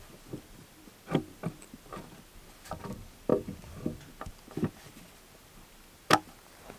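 Irregular wooden knocks and clunks as a heavy eucalyptus log beam is shifted and fitted onto its wooden post, with one sharper, louder knock near the end.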